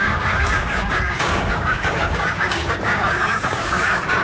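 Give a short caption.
A flock of domestic ducks quacking together in a loud, continuous chatter.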